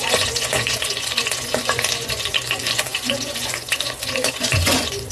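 Hot oil sizzling in a wok, with a steady crackle of small pops as leftover bits fry and the oil spatters, one pop louder than the rest under a second in.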